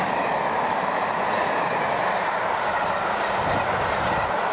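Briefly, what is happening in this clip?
LMS Princess Royal class 4-6-2 steam locomotive No. 6201 'Princess Elizabeth' passing at speed.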